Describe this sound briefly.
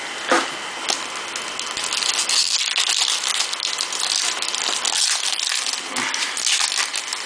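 Foil wrapper of a Topps Museum Collection baseball card pack crinkling and tearing as it is opened, with the cards inside clicking and sliding.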